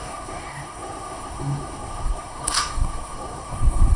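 Hand handling of an iPod Touch held right up to the microphone: a steady hiss with low bumps, one sharp click about three quarters of the way through, and heavier low thuds near the end.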